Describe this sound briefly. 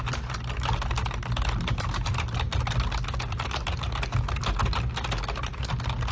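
Fast, continuous keyboard typing: a dense, unbroken clatter of key clicks at a steady pace, over a steady low hum.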